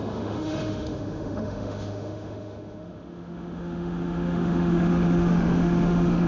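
Tracked feller buncher's diesel engine running: a rough machine rumble that dips about two and a half seconds in, then a steady droning engine note swells up and holds.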